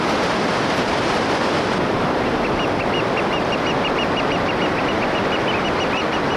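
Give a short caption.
Steady rushing wash of surf on a sandy beach.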